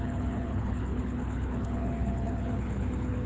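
Steady hum of a diesel engine idling on a train standing at a railway station, a continuous low drone with a few steady tones that fade in and out.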